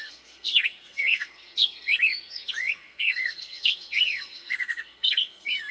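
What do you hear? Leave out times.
Several songbirds singing at once.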